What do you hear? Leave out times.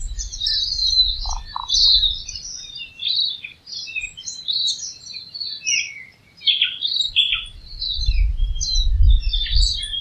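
Birds chirping and twittering, many short calls overlapping.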